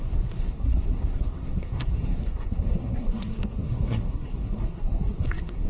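Wind buffeting the microphone and small waves lapping against the hull of an inflatable boat, with a few light knocks and taps.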